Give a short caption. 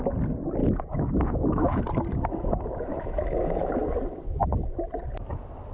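Wind buffeting the microphone.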